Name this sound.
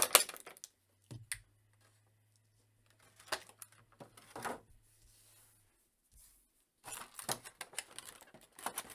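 plastic packaging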